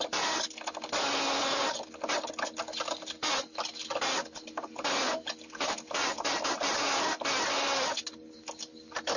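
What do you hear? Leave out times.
Cordless drill spinning a socket on a bolt, its small electric motor whirring in repeated on-and-off bursts with a steady hum underneath.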